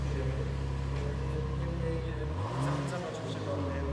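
Car engine idling steadily, then revved once about two and a half seconds in, its pitch rising and falling back to idle near the end.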